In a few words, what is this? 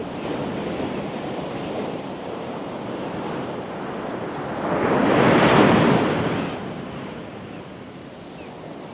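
ocean waves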